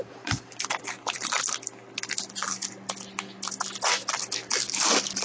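Crinkling foil trading-card pack wrapper and cards being handled: a dense run of short, irregular crackles and rustles, over a faint steady electrical hum.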